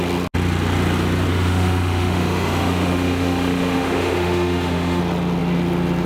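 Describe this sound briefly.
Stand-on commercial lawn mower's engine running steadily while it mows overgrown grass.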